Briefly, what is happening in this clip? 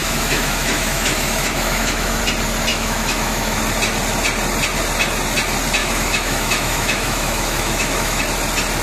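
Volvo D7E six-cylinder diesel engine of a wheel loader running just after its first start following a full overhaul.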